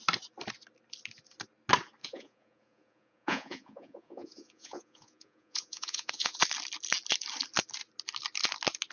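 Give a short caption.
Trading card packaging being handled and opened by hand: scattered clicks and taps of the box.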